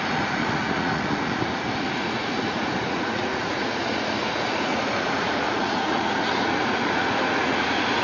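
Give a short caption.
New Holland TX34 combine harvester running steadily while harvesting, heard from a distance as an even drone of engine and threshing machinery.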